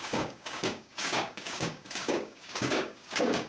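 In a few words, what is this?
footsteps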